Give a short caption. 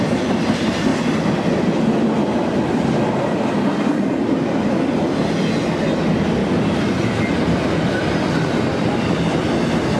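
A double-stack intermodal freight train's container well cars rolling past at speed: a loud, steady rumble of steel wheels on the rails that stays even throughout.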